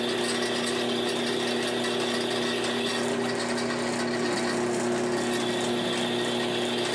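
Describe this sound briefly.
Central Machinery 10-inch benchtop drill press running at 300 RPM, its twist bit cutting into mild-steel square tubing, a steady mechanical hum with a high whine.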